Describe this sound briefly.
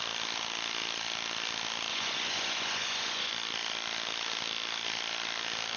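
Milwaukee M18 Stubby 1/2-inch cordless impact wrench hammering without a break as it drives a 10-inch lag screw into a wood round. It works hard under heavy load, a stress test for the motor.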